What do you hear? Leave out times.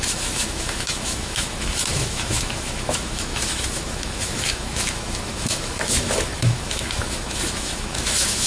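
Sheet of paper being folded and creased by hand: faint, scattered sharp crackles as folds are pressed.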